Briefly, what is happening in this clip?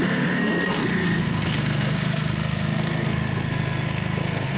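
Small Yamaha outboard motor idling steadily.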